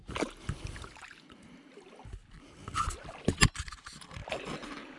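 Water splashing and sloshing as a marron is hauled out of the dam in a bushman's snare on a long pole, with irregular scrapes and a few sharp knocks, the sharpest about three and a half seconds in.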